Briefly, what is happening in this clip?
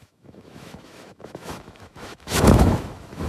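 Handling noise from a phone's microphone rubbing and scraping against bedding as it is moved.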